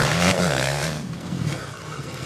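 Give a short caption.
Vintage twinshock motocross bikes racing past through a dirt corner, their engines revving up and down with the pitch rising and falling repeatedly. The sound changes abruptly a few times where the clips are cut together.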